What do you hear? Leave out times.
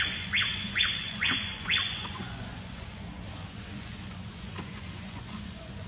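Steady high-pitched insect chorus.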